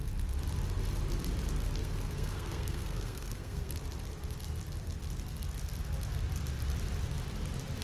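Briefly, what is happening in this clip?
Gas burner running under a steel wok of frying rice, a low steady rumble.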